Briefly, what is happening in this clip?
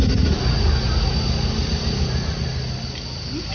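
Insects, crickets or cicadas, keeping up a steady high-pitched drone.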